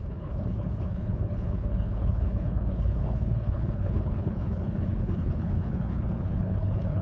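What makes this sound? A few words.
bus engine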